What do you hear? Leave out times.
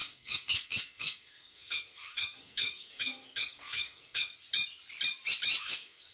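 Small parrots calling.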